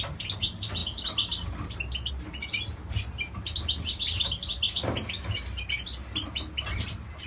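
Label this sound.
goldfinch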